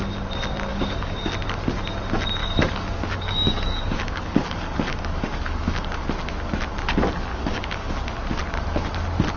Rijeka, Croatia, Sub-zero SOund Walking - Over the bridge